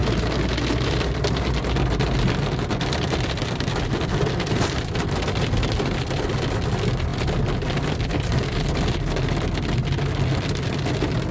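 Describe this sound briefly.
Rain hitting a car's roof and windscreen, heard from inside the moving car, over a steady low rumble of the engine and tyres on the wet road.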